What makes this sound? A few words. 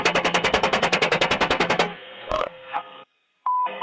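chain gun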